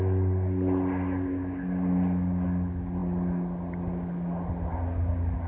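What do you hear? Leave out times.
Engines of an airplane climbing away after takeoff.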